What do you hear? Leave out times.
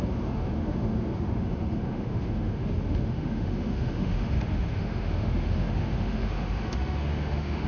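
Steady, mostly low-pitched road noise of a car driving at highway speed, tyres and wind on the road.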